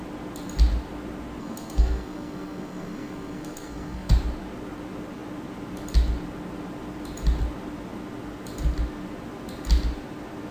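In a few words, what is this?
mouse clicks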